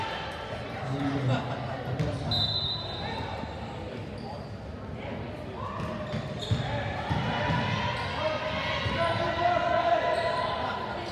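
Basketball bouncing on a hardwood gym floor during play, with repeated short thumps, under spectators' talk in the gym.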